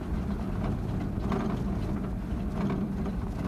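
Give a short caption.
Engine and road noise of a safari pickup truck, heard from inside the cab as it drives along a rough bush track.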